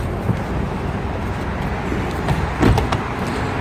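A car door, the Mazda CX-5's, shut once with a single solid thud about three seconds in, over a steady low rumble.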